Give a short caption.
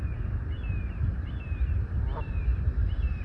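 Water birds calling.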